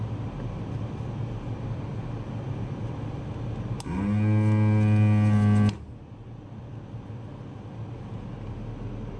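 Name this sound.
desoldering pump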